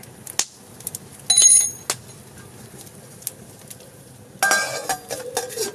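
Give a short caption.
Campfire of small sticks crackling with scattered snaps under a hanging cooking pot. Several times the pot's metal lid clinks and clanks with a brief ring as it is handled with a metal hook.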